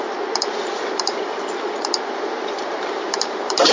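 Scattered clicks of a computer keyboard and mouse, single clicks and pairs spread out, with a quicker run of clicks near the end.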